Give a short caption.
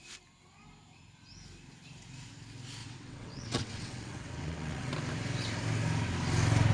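A motor vehicle passing by.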